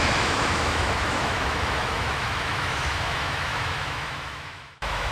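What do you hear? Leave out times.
Electric passenger train passing at speed.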